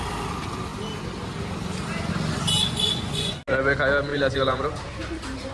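Street traffic with motorbike engines running and a short vehicle horn toot about three seconds in. The sound cuts off abruptly partway through and is followed by people talking.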